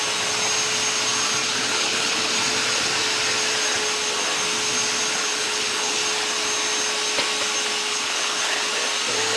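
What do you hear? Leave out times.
Battery-powered Ryobi One+ 18V shop vac running as a wet vac with its filter out, sucking water off a concrete floor: a steady motor whine over loud airflow hiss.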